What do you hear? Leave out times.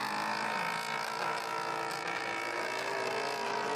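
Several off-road 4x4 trucks revving hard together as they climb a sand dune, their engines rising in pitch under full throttle.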